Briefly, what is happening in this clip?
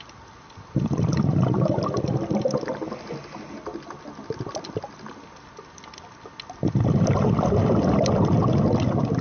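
Underwater sound of a scuba diver's regulator exhaling.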